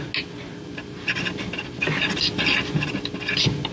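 Pencil writing on lined paper, faint scratching strokes in short runs. A single sharp tap comes about half a second in, then a pause before the writing strokes resume.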